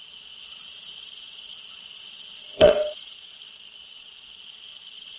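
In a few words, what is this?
fireworks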